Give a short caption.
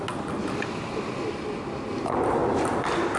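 Table tennis ball in a fast rally: sharp clicks of the celluloid-type ball striking rackets and table in quick succession, over a murmur of spectators in a large hall.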